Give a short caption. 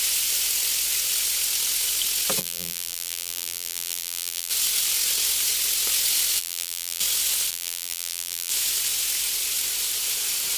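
Food frying in a frying pan, a steady sizzle with a few light knocks of a utensil against the pan.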